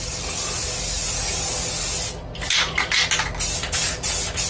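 Aerosol can of flat white primer spraying onto a fiberglass tub. A steady hiss cuts off a little after two seconds in and gives way to a quick run of short spray bursts, about three a second.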